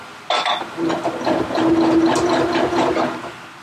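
Janome domestic sewing machine free-motion quilting: the motor hums and the needle stitches rapidly through the quilt sandwich. It starts about a second in and stops shortly before the end, the machine set to leave the needle down when it stops.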